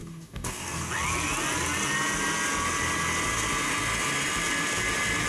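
Electric stand mixer with a wire whisk switched on about half a second in: its motor whines up in pitch as it comes up to speed, then runs steadily on high, whipping a cream filling until it is fluffy.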